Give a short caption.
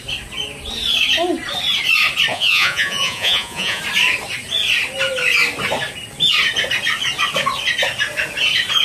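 Birds chirping in the background: many short, high calls overlapping, easing off briefly a few times.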